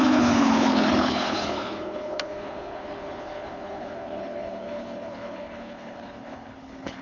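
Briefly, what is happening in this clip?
Moki 180 radial four-stroke engine of a quarter-scale RC Yak-11 model plane on a flyby.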